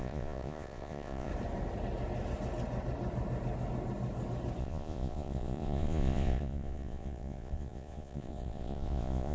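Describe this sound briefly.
Tugboat's diesel engine running steadily with a low hum.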